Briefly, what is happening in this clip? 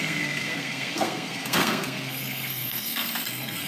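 Rear-loader garbage truck engine running while plastic garbage carts are tipped into the rear hopper.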